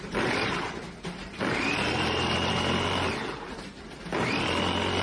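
Gaabor MG-15M 300 W electric food chopper running in three pulses, its motor whine rising in pitch as each pulse starts, the blades chopping the food in its bowl. The middle pulse is the longest, nearly two seconds.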